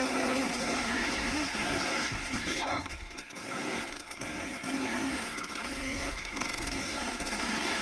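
Enduro dirt bike's single-cylinder engine being ridden on a trail, revving up and dropping back over and over as the throttle is opened and closed.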